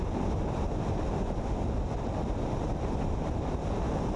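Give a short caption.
Steady rushing wind on the microphone, mixed with road noise from a vehicle travelling at highway speed.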